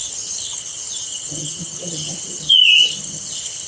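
A bird gives one short, falling chirp about two and a half seconds in, over a faint, steady high chirring of insects.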